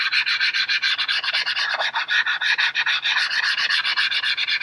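A stick of charcoal scrubbed rapidly back and forth on a sheet of typing paper, shading in a solid patch: a fast, rhythmic scratchy rubbing of many even strokes a second.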